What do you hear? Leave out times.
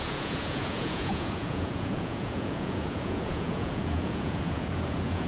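Waterfall's falling water rushing in a steady, even hiss with no breaks.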